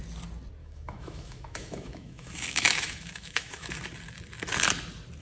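A sneaker sole pressing down on a whole pear, the fruit cracking and crunching twice: once about three seconds in and again near the end.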